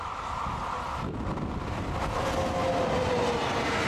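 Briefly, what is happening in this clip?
Freight train of car-carrier, tank and open wagons passing close by at speed.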